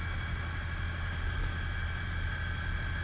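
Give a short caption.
2TE10M diesel locomotive's two-stroke diesel engine running under way, heard inside the cab: a steady heavy low drone with a high whine over it.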